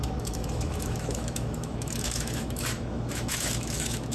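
Aluminium foil around a stack of tortillas crinkling faintly a few times, the rustles clustered about two to three and a half seconds in, over a low steady room hum.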